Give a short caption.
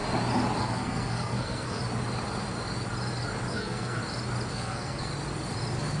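Crickets chirping in an even, pulsing chorus over a low steady hum.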